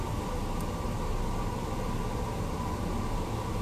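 Steady low hum and hiss of background room tone, with no speech or other events.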